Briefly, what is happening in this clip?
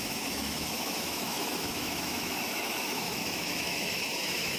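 4WD combine harvester running steadily while its unloading auger pours threshed paddy into a trolley: a constant, unbroken machine drone.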